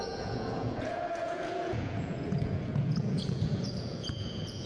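Basketball bouncing on a hardwood sports-hall floor, with sneakers squeaking in short high chirps as players cut and stop. Players call out now and then, and the sounds echo around the large hall.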